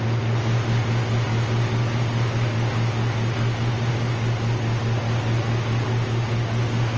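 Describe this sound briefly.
A machine running steadily: a loud, even low hum over a hiss, unchanging throughout.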